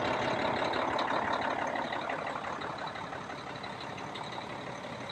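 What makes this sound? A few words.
diesel engine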